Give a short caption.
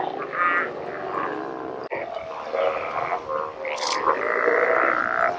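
A group of Steller sea lions calling from the water, several voices overlapping.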